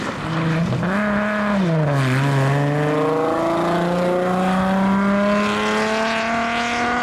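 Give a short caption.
Rally car engine accelerating hard through the gears.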